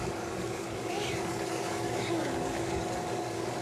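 Water running from a tap and hose into a tank, over a steady hum, with brief children's voices in the middle.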